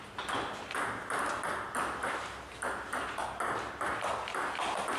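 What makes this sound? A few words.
table tennis ball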